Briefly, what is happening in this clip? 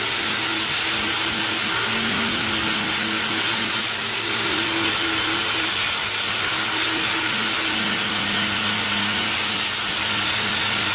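Electric angle grinder with a sanding pad running against metal.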